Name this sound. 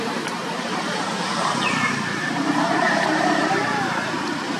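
outdoor ambience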